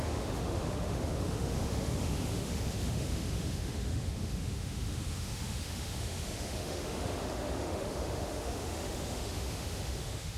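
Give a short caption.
Rocket engines on the launch pad at ignition: a loud, deep, steady rushing rumble.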